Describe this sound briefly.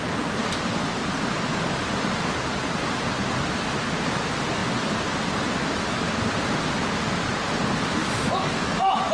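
Steady rushing of a mountain stream running over rocks.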